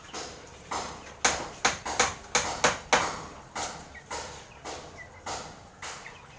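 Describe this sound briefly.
Hammer blows on a bamboo and wood frame.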